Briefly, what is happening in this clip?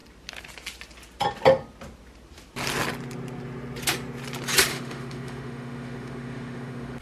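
Kitchen knife slicing a green onion on a wooden cutting board.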